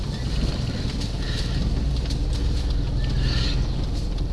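Car driving, heard from inside the cabin: a steady low engine and road rumble with scattered light clicks and rattles.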